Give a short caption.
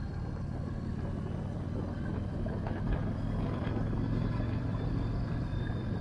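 Cruiser motorcycle engine running steadily under way, heard from the rider's seat over road noise.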